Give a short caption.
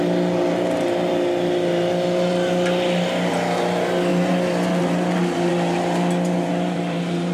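Pickup truck engine held at steady high revs under full load while dragging a weight-transfer pulling sled across the dirt track.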